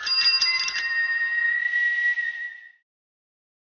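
Intro logo sting: a cluster of quick, bright ringing strikes over a held high tone that steps up in pitch, then fades out about three seconds in.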